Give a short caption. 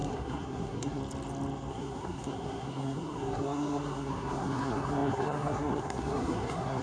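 Stand-up Jet Ski's engine running at speed, a steady drone that wavers slightly in pitch, with wind noise on the microphone.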